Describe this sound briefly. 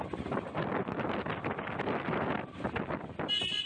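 Auto-rickshaw ride.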